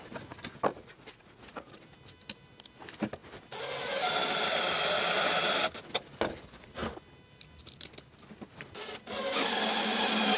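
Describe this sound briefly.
Cordless drill driving screws into a wooden jig.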